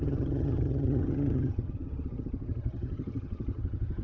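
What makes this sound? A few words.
motorcycle engine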